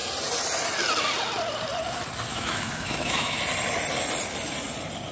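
Radio-controlled scale crawler's electric motor and gearbox whining as it climbs a dirt trail. The pitch rises and falls as the throttle is worked.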